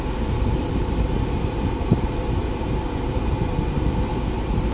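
Steady cabin noise inside a Chevrolet Captiva: the air conditioning blowing, though it has not yet cooled the car, over a low engine and road hum. A single light click about one and a half seconds in.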